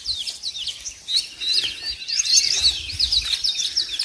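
Small birds chirping: a steady run of quick, high chirps that keeps repeating.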